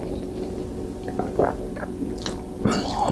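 A man taking a swig of beer from a glass and swallowing: faint mouth and swallowing sounds with a few small clicks, growing busier near the end.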